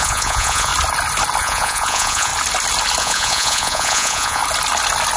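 Water trickling and splashing down a mossy rock face into a shallow pool, a steady rush of falling streams and drops that cuts in abruptly at the start.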